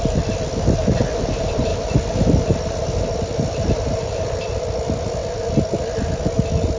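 Bicycle riding over asphalt: a steady hum with low rumble and frequent small rattling knocks from the bike over the road surface.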